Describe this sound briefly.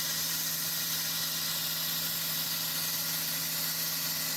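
Sandblasting log siding: a steady, loud hiss of air and abrasive from the blast nozzle, over an engine running steadily at constant speed.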